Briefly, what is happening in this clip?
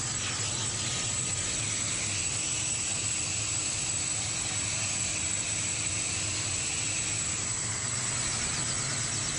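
Kamov Ka-226 helicopter's turbine engines and coaxial rotors running steadily on the ground, a constant rotor rumble with a high turbine whine over it.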